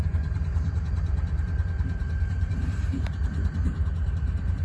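Steady low rumble of idling diesel-electric freight locomotives, with a thin steady whine above it and one faint click a little past the middle.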